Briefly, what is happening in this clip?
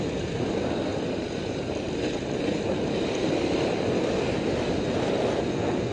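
Off-road motorcycle engine being ridden over rough trail, its revs rising and falling, with occasional knocks and clatter.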